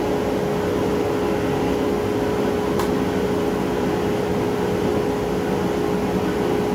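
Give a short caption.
Router in a router table running steadily at speed with its dust extraction, not yet cutting wood: a constant machine hum with one strong held tone.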